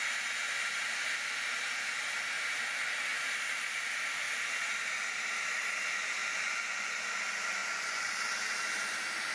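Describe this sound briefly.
Business jet engines whining steadily.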